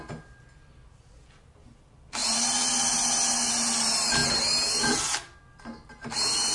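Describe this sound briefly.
Cordless drill boring into steel C-channel.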